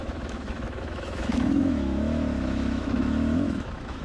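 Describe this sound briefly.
Beta 300 RR two-stroke enduro motorcycle ridden off-road.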